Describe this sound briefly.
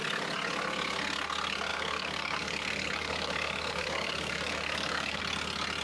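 Woodland Mills WC46 PTO-driven wood chipper running off a compact tractor while chipping fed branches: a steady machine drone from the tractor engine and spinning flywheel, with a rough grinding rasp of wood being cut.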